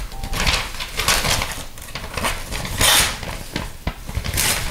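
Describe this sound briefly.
Thin M390 blade of a PMP User 2 folding knife slicing through a sheet of glossy catalog paper in several separate swishing cuts, with paper rustling and crinkling in between.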